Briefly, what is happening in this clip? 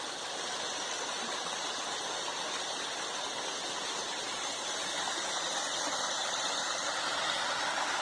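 Steady rush of running water.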